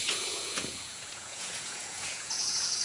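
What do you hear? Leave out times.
Brief rustling and knocking.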